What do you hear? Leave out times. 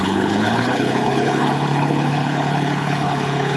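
Off-road 4x4's engine revving hard as it reverses out of a flooded mud pit.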